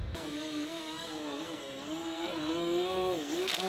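RC model airplane's motor and propeller running in flight, a buzzing whine whose pitch rises and falls as the throttle is worked. It comes in suddenly a moment in.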